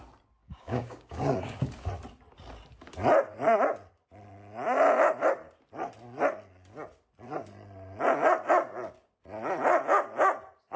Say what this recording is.
Sound effects > Animals
Malinois Dog Barking Growling in Play
Dog play-fighting with owner, pulling a tug toy while bar-growling. First bark is a reaction to being told to let go. Starting with sample 34,669 is a continuous recording of the dog growling while pulling a bite tug toy. The dog grabbed the toy with its left side and front of the muzzle. Pawsteps on carpet and wooden floor can be heard. Some kind of automatic noise reduction seems to be applied by the recording iPhone.